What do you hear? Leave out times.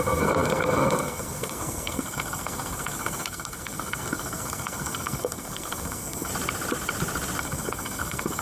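Underwater ambience picked up by a camera in its housing: a steady hiss scattered with short sharp clicks and crackles.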